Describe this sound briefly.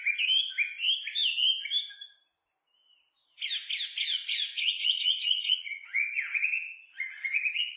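Male Chinese hwamei (Garrulax canorus) singing.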